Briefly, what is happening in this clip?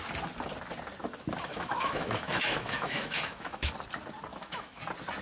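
Mixed flock of chickens, Lohman Brown hens and broilers among them, feeding on scattered grain: low clucking and cooing, with a few sharp clicks.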